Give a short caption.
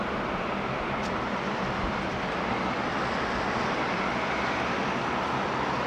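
Three General Electric CF6 turbofans of a McDonnell Douglas MD-11F freighter running, heard from a distance as a steady rushing hum with a low rumble beneath.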